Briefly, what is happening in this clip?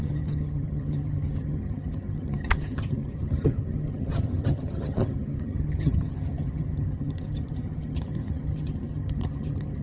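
Trading cards being handled and flipped through by hand, with soft rustles and light clicks of cards and clear plastic sleeves.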